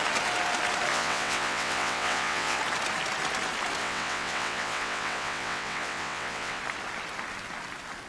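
Rink audience applauding a skater as she takes the ice, the applause slowly dying away to almost nothing.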